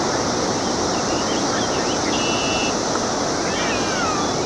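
Steady drone of a Brood X periodical cicada chorus, with a few faint short chirps and falling whistles from birds in the middle.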